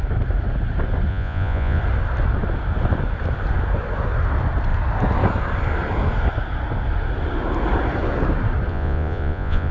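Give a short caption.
Wind buffeting the microphone of a chest-mounted action camera on a moving bicycle: a steady low rumble, with a few louder rushing swells.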